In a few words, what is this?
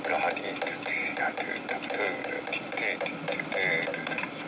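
tapping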